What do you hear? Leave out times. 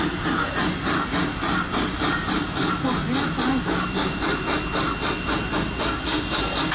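Steam locomotive working past.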